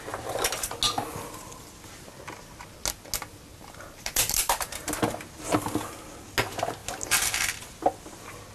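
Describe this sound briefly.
Sharp clicks and clatter of hand tools and small metal parts being handled while fitting crimp ferrules to wire ends, with a few short scraping rustles.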